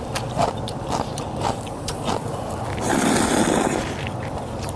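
Close-up eating sounds of warm noodle soup: small clicks of chewing and chopsticks in the bowl, then a loud slurp of noodles about two and a half seconds in, lasting under a second.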